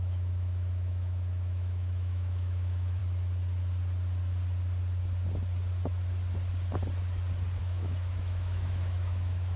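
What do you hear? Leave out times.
Hurricane-force wind gusting over the microphone as a heavy, steady low rumble, with buffeting knocks.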